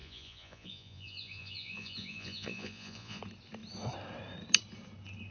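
Small birds chirping in repeated short, high notes over a faint steady low hum, with a single sharp click about four and a half seconds in.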